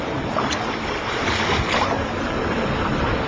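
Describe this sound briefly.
Water rushing and splashing along the hull of a Class40 racing yacht under sail, with wind buffeting the microphone.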